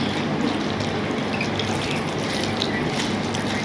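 Soft wet squishing and faint ticks of fingers mixing rice and lentil dal on a steel plate, over a steady low background hum.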